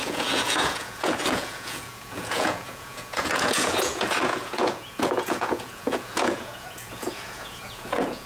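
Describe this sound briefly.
A plastic inner fender liner being pushed and worked into a Jeep's front wheel well by hand.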